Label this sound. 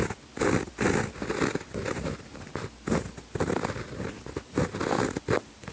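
pen writing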